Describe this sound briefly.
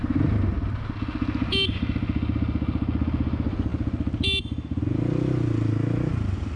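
Crossfire XZ250RR dirt bike's 250 cc single-cylinder engine running under way, heard on board, its pitch rising and falling as the throttle is opened and eased.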